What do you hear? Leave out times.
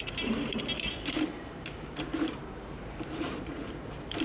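Small plastic Rubik's Cube pieces clicking and tapping as hands handle them and slide corner pieces into the cube's core: a scatter of faint, irregular clicks.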